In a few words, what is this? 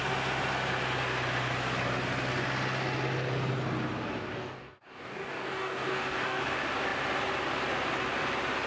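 tractor engine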